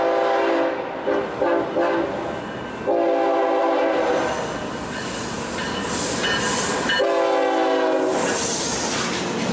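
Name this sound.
freight train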